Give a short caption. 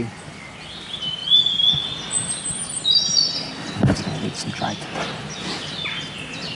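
Wild birds chirping in short, high phrases a few times over faint forest ambience.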